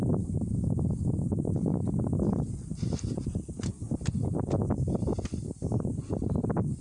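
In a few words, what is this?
diesel engine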